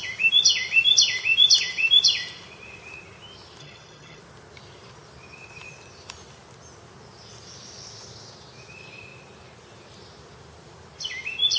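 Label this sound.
bird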